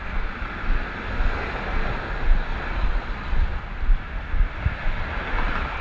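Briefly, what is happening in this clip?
Road traffic going by.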